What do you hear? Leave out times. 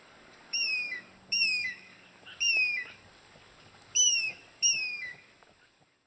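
Bald eagle calling: six short, high whistled notes, each sliding down in pitch, given singly and in pairs.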